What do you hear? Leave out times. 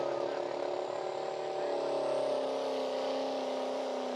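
Diesel pickup truck pulling a sled at full throttle, its engine held at high revs under heavy load.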